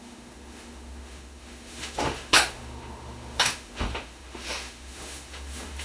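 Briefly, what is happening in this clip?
Chiropractic table clunking and clicking under repeated hand thrusts to the low back and pelvis.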